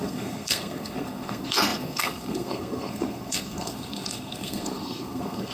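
Close-miked wet eating sounds of a person eating fufu and egusi soup by hand: soft squishing with a few sharp wet smacks between about a half and three and a half seconds in, the loudest about one and a half seconds in.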